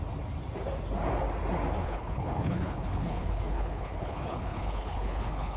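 Interior of a Kawasaki–CRRC Sifang C151B metro train car in motion: a steady low rumble from the running train, with one sharp knock about two and a half seconds in.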